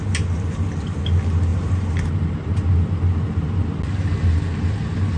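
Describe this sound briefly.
Chicken breast pieces cooking in a square frying pan on a gas stove, under a steady low whir, with a few sharp clicks of chopsticks against the pan.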